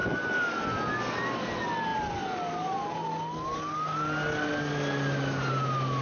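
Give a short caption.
A siren wailing slowly up and down over the drone of the Air Tractor AT-802's turboprop engine.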